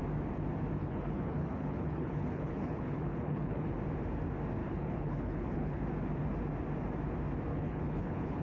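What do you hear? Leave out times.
Steady cabin noise of a passenger airliner in flight: engine and rushing air, with a low hum underneath.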